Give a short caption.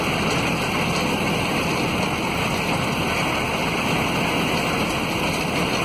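Steady rushing noise of a vehicle driving along a road, heard from inside through an open window: engine, tyre and wind noise with no sharp events.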